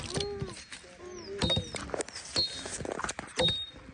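Machete chopping into a dry log: sharp, separate strikes about once a second. Short pitched calls and high chirps sound in the background.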